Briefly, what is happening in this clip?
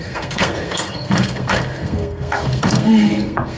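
Carbon road bike hopping up stone steps.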